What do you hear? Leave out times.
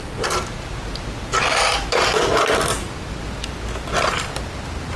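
Light knocks and scrapes of a plastic power strip being pressed and turned over on a concrete floor.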